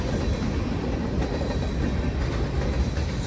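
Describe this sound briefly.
Freight train cars rolling past close by: a steady rumble of steel wheels on rail.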